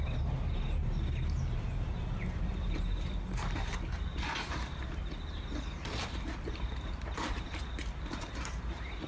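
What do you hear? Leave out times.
Metal cutlery clicking and scraping in a polystyrene foam takeaway box while food is cut and forked up.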